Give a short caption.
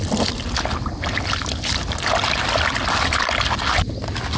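Hands washing napa cabbage leaves in a plastic basin of water: irregular sloshing, small splashes and trickling as the leaves are rubbed and lifted out.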